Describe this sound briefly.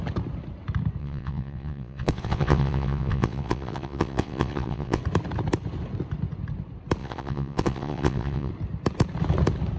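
Aerial fireworks display: a rapid barrage of sharp bangs and crackling over a steady low rumble, with short lulls between volleys.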